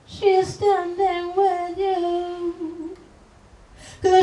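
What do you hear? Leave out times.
Woman singing solo into a microphone with no band playing beneath: three phrases with held, slightly wavering notes, separated by short pauses.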